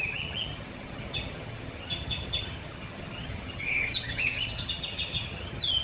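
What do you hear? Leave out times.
Kapas tembak bulbul singing: short rapid trills and bubbly whistled phrases, repeated several times, over a steady hiss of rain.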